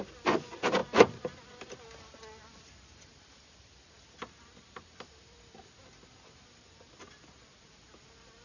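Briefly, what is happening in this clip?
Hard plastic knocks and rattles as a plastic glove box is handled and pressed into the plastic dash of a Honda Pioneer 500.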